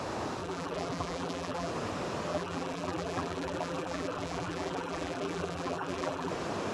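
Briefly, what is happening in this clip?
River water rushing steadily, an even unbroken wash of flowing current.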